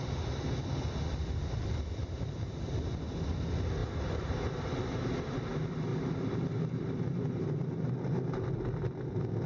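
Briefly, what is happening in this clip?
Automatic tunnel car wash equipment running, heard from inside the car: a steady, loud rush and rumble of water spray and machinery.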